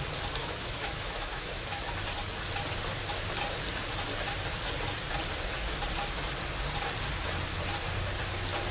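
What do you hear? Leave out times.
Steady rain falling on leafy shrubs: a continuous patter with single drops ticking now and then, and a low rumble underneath.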